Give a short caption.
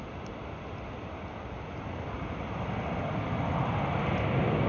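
Airbus A320-214's twin CFM56-5B turbofan engines at takeoff thrust as the airliner climbs away.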